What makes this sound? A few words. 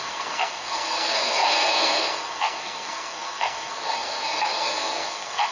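clock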